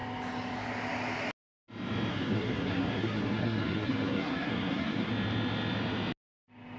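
A power tool's motor running steadily as a long steel bit works down a round hole in a concrete floor: a steady low hum under dense rough noise. The sound drops out twice for a moment.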